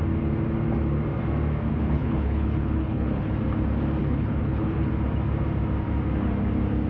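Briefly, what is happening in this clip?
Can-Am Maverick X3 side-by-side's turbocharged three-cylinder engine running under way at fairly steady revs.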